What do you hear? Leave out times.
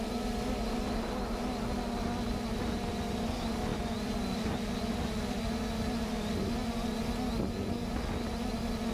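3DR Solo quadcopter's brushless motors and propellers droning at a steady pitch, heard from the drone's own GoPro, with some wind noise on the microphone.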